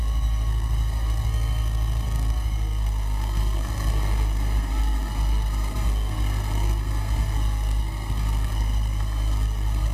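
Flight Design CTLS light aircraft's Rotax 912 four-cylinder engine and propeller running steadily in flight, a constant deep drone heard inside the cockpit.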